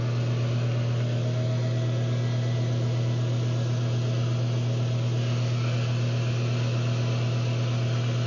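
Small handheld 4-inch battery-powered fan running steadily close by: a constant low hum with a faint motor whine that rises slightly about a second in, over an even rush of air.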